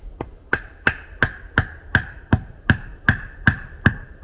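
Rapid, even hammering: about a dozen sharp knocks at nearly three a second, each with a short ringing note. The first couple of knocks are lighter.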